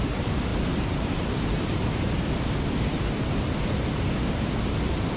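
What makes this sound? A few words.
waterfall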